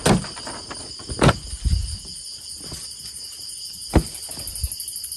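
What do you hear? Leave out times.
Night chorus of crickets and other insects, a steady high trilling.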